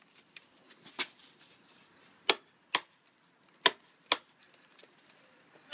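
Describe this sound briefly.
Mallet striking a steel mason's chisel on sandstone, dressing the stone's face.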